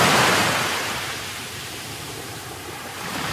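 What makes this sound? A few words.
ocean waves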